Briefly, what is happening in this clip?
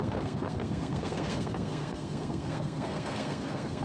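Passenger train running at speed, heard at an open coach door: a steady rumble of wheels on the rails, with constant rattling clatter.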